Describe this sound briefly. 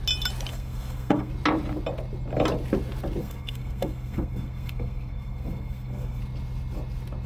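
A truck engine idling steadily.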